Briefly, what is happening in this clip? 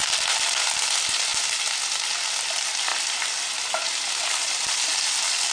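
Sliced onions sizzling in hot oil in a frying pan while being stirred with a spatula.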